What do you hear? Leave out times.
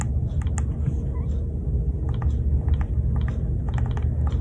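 Scattered light clicks and taps, like typing, over a low steady hum.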